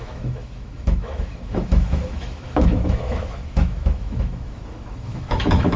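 Several irregular knocks and thumps of movement and handling inside a small boat cabin, over a low rumble, with a cluster of them near the end.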